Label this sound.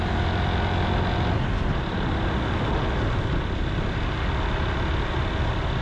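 motorcycle engine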